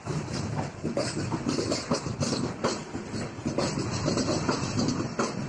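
Passenger coaches of an Indian Railways LHB rake rolling past close by, their wheels clattering over the rail joints in quick, irregular knocks over a steady rumble.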